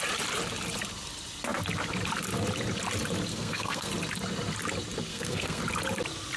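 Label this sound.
water pouring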